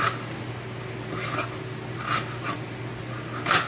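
Kitchen knife slicing peeled ginger on a plastic cutting board: a few soft cuts and taps, then one sharp knock of the blade on the board near the end.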